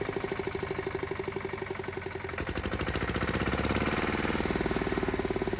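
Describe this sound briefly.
Lombardini LDA 96 single-cylinder air-cooled diesel engine of a Goldoni Export 16 HP motocultor running steadily with an even knocking beat.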